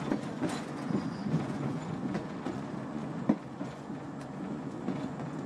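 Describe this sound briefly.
Railcar rolling slowly along the track, heard from inside the cab as a steady motor hum under the running noise.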